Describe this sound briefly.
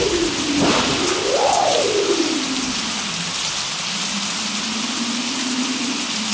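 Steady rain hiss with occasional thunder, under a single tone that slides slowly up and down.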